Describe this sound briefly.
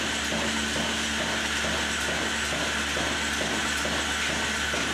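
Old stationary diesel engine running steadily at a constant speed, a loud, even mechanical rhythm.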